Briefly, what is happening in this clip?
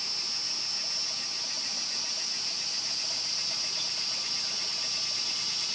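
Steady insect chorus.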